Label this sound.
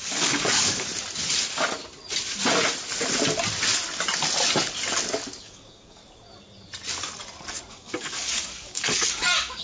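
chicken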